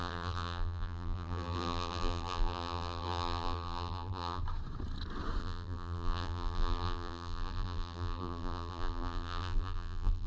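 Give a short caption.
Wind buffeting an action camera's microphone as a steady low rumble, with the uneven hiss and scrape of a snowboard sliding over packed, chopped-up snow during a run down the slope.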